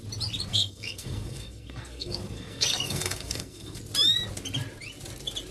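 Dry grass and hay rustling as a hand searches through it for nestlings, with several short, high chirps from small aviary birds.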